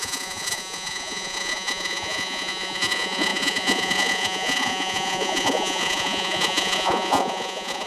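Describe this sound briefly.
Stockholm metro train pulling out of an underground station.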